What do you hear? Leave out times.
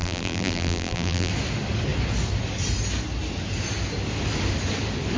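Norfolk Southern double-stack intermodal freight cars rolling past: a steady, loud rumble of steel wheels on rail, with irregular wheel clicks and clacks.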